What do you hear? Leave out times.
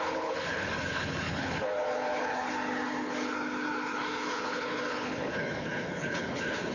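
VIA Rail P42DC locomotive sounding its very dissonant Nathan K5CA-LS five-chime horn as it crosses a level crossing.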